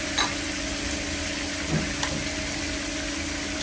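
Air fryer running with a steady hiss and low hum, with a few faint clicks.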